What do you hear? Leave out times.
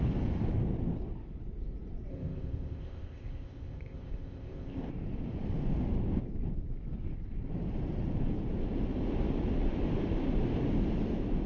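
Airflow buffeting a selfie-stick action camera's microphone in paragliding flight: a loud low rushing that swells and eases in several gusts.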